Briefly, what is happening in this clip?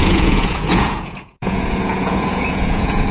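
Engines of a truck-mounted borewell drilling rig and the jeep towing it out of sand, running steadily under load.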